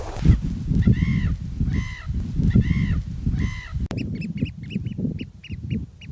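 Birds calling over heavy wind rumble on the microphone. First come four loud arched calls about a second apart, then a rapid run of short, high piping notes.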